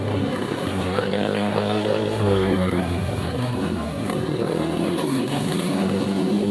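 Several racing lawn tractor engines running hard at different pitches, each rising and falling as the tractors accelerate, lift off and pass close by.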